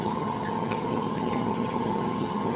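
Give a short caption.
Ankarsrum stand mixer running steadily, its motor humming while the turning bowl kneads a large, heavy batch of bread dough against the roller and scraper. A few short knocks cut through.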